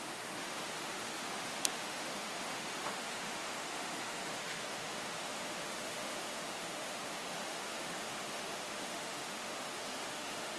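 Fast, turbulent floodwater of a creek in spate, rushing steadily as a continuous even hiss. A brief sharp click about one and a half seconds in.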